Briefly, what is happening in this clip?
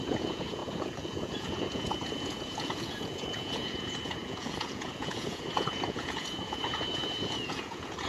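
Harbour background noise: a steady low rumble of wind and water, with scattered light knocks and clicks from work on the pontoon.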